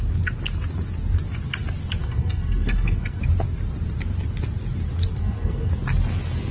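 Kitten suckling milk from a small feeding bottle: irregular little wet clicks and smacks from its mouth on the teat, over a steady low rumble.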